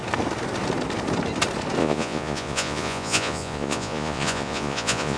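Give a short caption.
Strong wind buffeting the microphone over rushing, splashing water, with frequent short sharp cracks scattered throughout.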